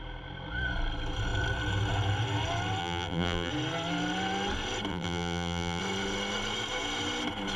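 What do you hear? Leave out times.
Kawasaki Z750's inline-four engine under way.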